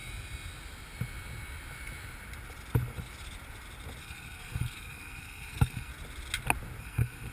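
Wind buffeting the microphone as a steady low rumble, with about seven short knocks and clicks, two sharp clicks close together about six and a half seconds in.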